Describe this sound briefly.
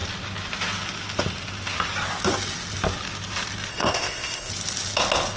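Spatula stirring and scraping fried rice around a hot pan, with the rice sizzling. Short scraping strokes come one after another, with a few sharp clacks of the spatula against the pan.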